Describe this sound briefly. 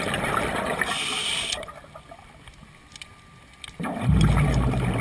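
Scuba diver breathing through a regulator underwater. Each breath is a short hiss on the inhale.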